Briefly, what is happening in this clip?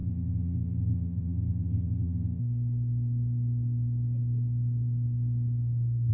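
Cabin drone of an ATR 72-600 turboprop in flight.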